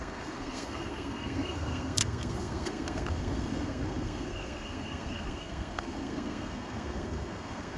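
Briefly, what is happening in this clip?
Creekside outdoor ambience: a steady low rush.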